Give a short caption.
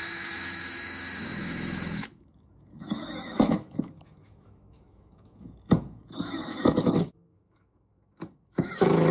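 Power drill running in repeated bursts, boring pilot holes in wooden boards.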